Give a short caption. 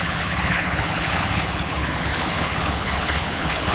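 Portable concrete mixer running steadily, its engine humming and its drum churning a batch of cement mix.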